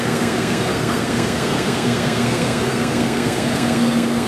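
JR Kyushu 787-series electric train standing at the platform, its onboard equipment giving a steady hum with a constant low tone.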